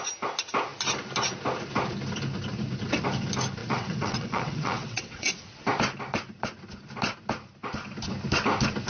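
Metal spoon clicking and scraping against a cleaver and a stone mortar, then a stone pestle pounding curry paste in the stone mortar: dull knocks at an uneven pace, about two to three a second, from about five and a half seconds in.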